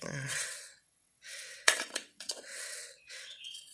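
A few sharp plastic clicks and knocks from hands working at the air-filter housing of a Dolmar 61 cc chainsaw, the loudest just before two seconds in, with soft breathing around them.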